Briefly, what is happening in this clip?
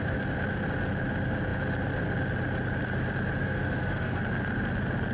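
Custom motorcycle's engine running steadily while riding along at an even speed, with wind rushing over the microphone.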